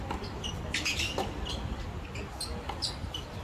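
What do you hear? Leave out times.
Tennis rally on a hard court.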